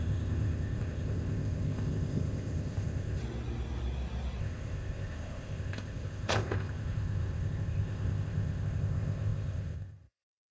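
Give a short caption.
A steady low mechanical hum.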